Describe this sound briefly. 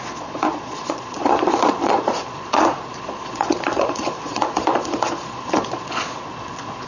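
A dog working a hard plastic puzzle toy: irregular clicks, taps and clatter as its nose and paws knock the board, pegs and drawers.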